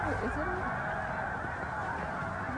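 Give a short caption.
A huge flock of snow geese calling all at once.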